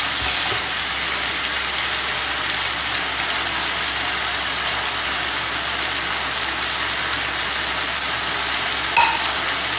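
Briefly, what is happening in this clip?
Mutton frying in spiced oil in a frying pan, a steady sizzle.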